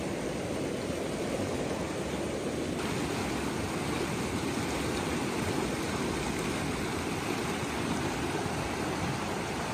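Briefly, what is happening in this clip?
Fast mountain river rushing over rocks and shallow riffles.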